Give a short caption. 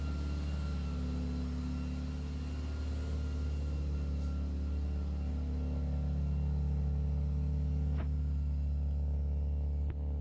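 Lancia Delta HF Integrale Evo 2's turbocharged two-litre four-cylinder engine running at idle, its speed rising and falling slightly.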